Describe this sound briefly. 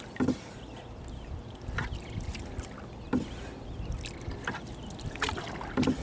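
Wooden otter tail canoe paddle taking stroke after stroke through calm water.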